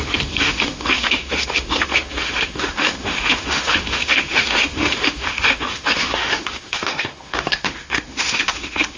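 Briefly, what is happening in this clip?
Close-miked chewing and biting of a grilled meatball skewer (hot bar): wet mouth sounds and crunchy bites.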